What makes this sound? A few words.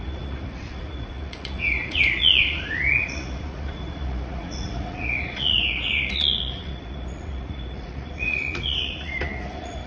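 bird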